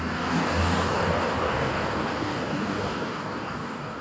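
A car driving past on the street: engine hum and tyre noise swell about a second in, then slowly fade away.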